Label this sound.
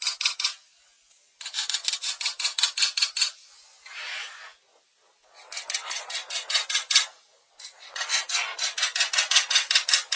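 pencil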